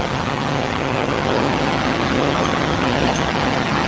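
Electric fan running beside a charcoal grill: a steady whir with a low hum, a bit noisy.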